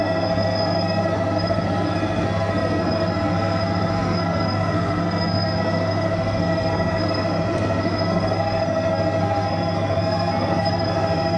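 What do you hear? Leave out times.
Helicopter in flight heard from inside the cabin: a steady low drone with several steady whines over it, unchanging throughout.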